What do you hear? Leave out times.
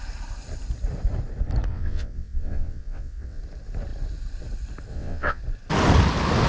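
Muffled underwater sound from a camera under the sea: a low rumble with a few sharp clicks.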